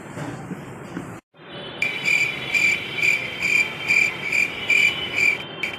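Cricket chirping: a run of short, evenly spaced high chirps, about two a second, starting about one and a half seconds in after a stretch of quiet room hiss.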